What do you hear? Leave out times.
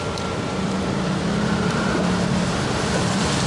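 Street traffic.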